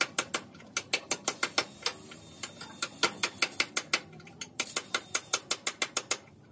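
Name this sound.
tool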